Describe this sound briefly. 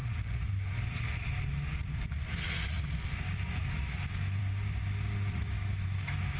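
Rally car driving at speed on a snowy track: a steady, loud, low engine and road rumble, with the pitch shifting a little as the engine speed varies.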